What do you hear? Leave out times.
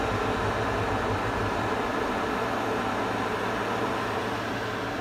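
Boxford A Mk 1 lathe running slowly, driven by a 180-volt permanent-magnet treadmill DC motor on a PWM speed controller: a steady hum with a hiss.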